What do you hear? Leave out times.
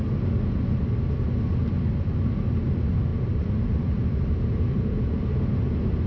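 Steady cabin noise inside a Bombardier CRJ-200 regional jet climbing after takeoff. A loud, even rumble of airflow and the rear-mounted turbofan engines, with a faint steady whine above it.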